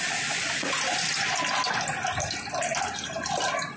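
pH-down solution from the greenhouse's relay-switched dosing line trickling and splashing into a hydroponic reservoir tank, with scattered small drips. The flow thins out near the end.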